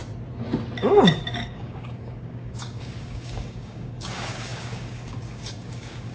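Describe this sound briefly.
A person slurping instant ramen noodles.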